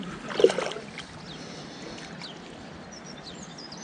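Steady rushing of a swollen, flooded river, with a sudden loud knock just after the start and a sharper one a little over half a second in. Birds chirp faintly in the background.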